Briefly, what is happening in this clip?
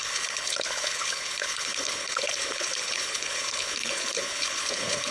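Underwater sound picked up by a submerged camera: a steady crackle of small clicks over faint water noise.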